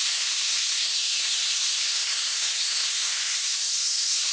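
Steaks searing in hot fat, sizzling steadily.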